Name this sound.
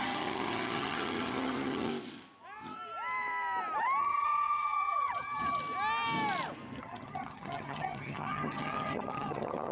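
truck engine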